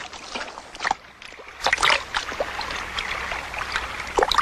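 Water splashing and sloshing as dogs swim through the sea, with a sharp louder splash about two seconds in.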